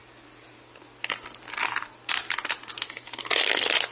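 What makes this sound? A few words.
plastic packet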